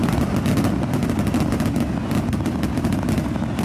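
Loud, unbroken barrage of firework rockets going off, their bangs and cracks overlapping many times a second.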